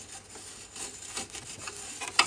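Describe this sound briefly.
Knit binding fabric being handled and pulled out of a stainless-steel binder attachment: soft rustling and rubbing of cloth on metal.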